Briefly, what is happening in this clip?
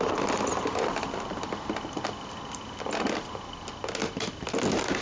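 Packaging tape being picked at and peeled off a collectible figure's box.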